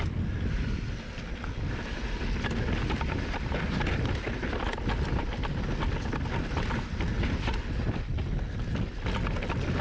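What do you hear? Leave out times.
Mountain bike descending a dirt trail: tyres rumbling over dirt and rock, with the bike rattling and clicking over the bumps.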